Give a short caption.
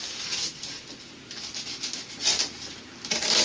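Packing tape on a cardboard box being cut and torn off the cardboard.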